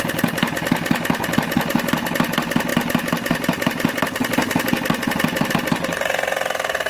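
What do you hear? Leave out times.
Retrol 16cc single-cylinder model diesel stationary engine with mechanical injection, running on diesel with a fast, steady knocking beat.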